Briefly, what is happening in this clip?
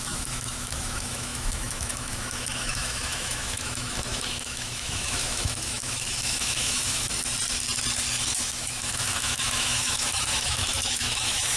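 HO scale model freight train rolling past close by: a steady rattle and hiss of the wheels and cars on the track, with rapid clicking.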